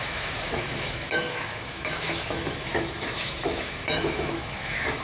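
Marinated chicken sizzling in oil and spice paste in a metal kadai while being stirred and fried down, with a slotted spatula knocking and scraping against the pan about once a second over a steady frying hiss.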